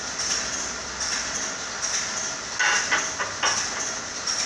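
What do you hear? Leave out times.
Label-tape winding machine running with a steady, rhythmic mechanical clatter.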